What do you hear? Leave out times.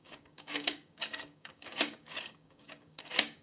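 3D-printed plastic key being turned in a five-pin deadbolt cylinder.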